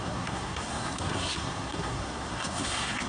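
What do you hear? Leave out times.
Paper cardstock cards being handled and slid against one another, with a few short, soft scratchy rustles.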